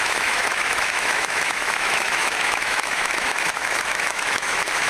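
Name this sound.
audience applause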